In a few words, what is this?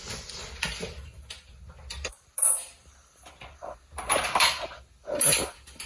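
knocks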